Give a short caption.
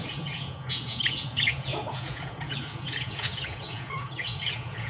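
Budgies chirping and chattering: many short, quick chirps and squawks overlapping, over a low steady hum.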